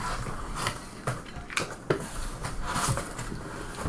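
Brown cardboard box being handled and its taped flaps opened: cardboard scraping and rustling, with several light knocks.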